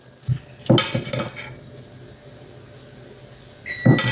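Cutlery and crockery clinking against a china serving plate: a soft knock, a quick cluster of clinks about a second in, and a sharper clink with a short ring near the end.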